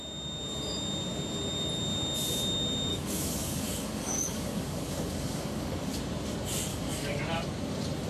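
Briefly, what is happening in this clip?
City bus engine and drivetrain running under way, heard from inside the bus.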